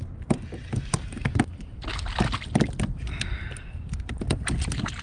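Spinning reel being cranked on a kayak fishing rod, with many small clicks and knocks and stretches of hiss. Water sloshes against the kayak hull.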